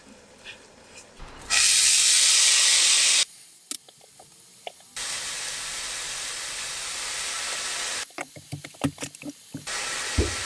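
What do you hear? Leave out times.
Shredded burdock root sizzling in a hot frying pan, in several stretches of steady hiss that start and stop abruptly, two of them much louder. Light clicks and taps from a utensil fall in the quieter gaps.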